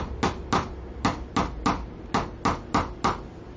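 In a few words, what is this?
adjusting instrument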